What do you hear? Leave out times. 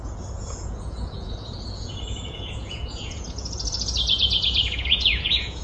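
Birds calling.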